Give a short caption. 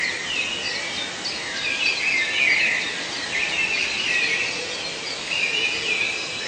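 Bird chorus: many birds calling at once, overlapping short chirps and quick sweeping calls repeating throughout, over a steady background hiss.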